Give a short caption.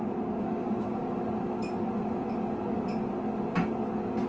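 Steady hum of a running kitchen appliance.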